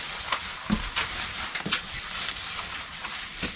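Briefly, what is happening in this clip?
Plastic packaging being handled: a padded bubble mailer crinkling and rustling, with irregular crackles and clicks as it is folded around DVDs.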